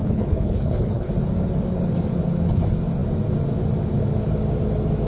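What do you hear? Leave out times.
Double-decker bus's diesel engine droning and road noise, heard from inside the passenger saloon while the bus drives along. The engine pitch slides up and down several times as it pulls away, changes gear and eases off.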